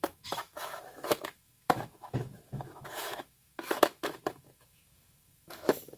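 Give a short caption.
Small plastic toy figures being handled and set down on a cardboard box: irregular clicks, taps and short scrapes.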